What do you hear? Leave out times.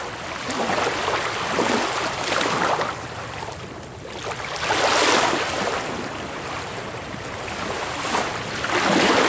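Water sloshing and rushing in uneven surges.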